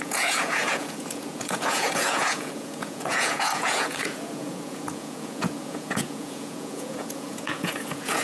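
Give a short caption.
Hands mixing sticky glue slime that has just been given its activator in a paper bowl: irregular bursts of wet squishing, rubbing and scraping against the bowl, with small sharp pops and clicks.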